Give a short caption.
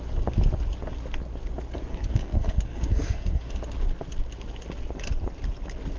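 Mountain bike riding over a rough dirt trail: wind buffeting the bike-mounted camera's microphone, with frequent rattles and knocks from the bike jolting over bumps.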